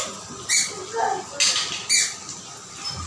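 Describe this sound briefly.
Batter-coated potato chop sizzling in hot oil in a kadhai.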